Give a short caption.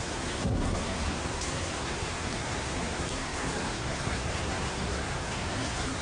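Steady rain.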